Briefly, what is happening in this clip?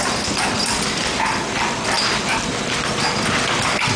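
Shih Tzu puppy's claws clicking and skittering on a ceramic tile floor in quick, irregular taps as she runs and spins.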